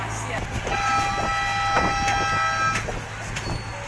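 A boat horn sounds one steady tone for about two seconds, starting about a second in, over the steady low drone of idling boat engines.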